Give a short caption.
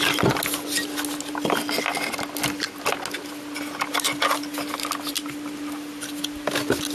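Hammer blows on a metal drift driving a magnetic shunt, a pack of laminations, out of a microwave oven transformer's core.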